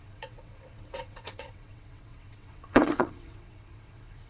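Small metal parts clinking as a camshaft bearing cap is handled and oiled, a few light clicks with a faint ring, then a louder clatter of several quick knocks about two and a half seconds in.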